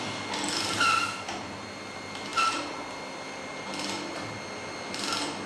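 A ratchet wrench is being cranked on a hand-operated mechanical tube puller, tightening the puller to draw the tube. There are four strokes about a second and a half apart, each a short burst of metallic ratcheting with a brief ring.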